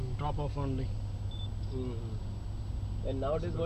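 Steady low rumble of a car driving, heard from inside the cabin, with people talking over it in snatches.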